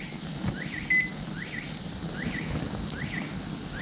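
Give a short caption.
Microwave oven on fire.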